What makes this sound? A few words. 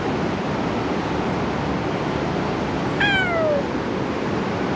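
cat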